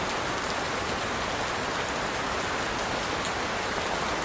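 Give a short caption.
Steady rain falling, an even hiss with an occasional faint drop ticking.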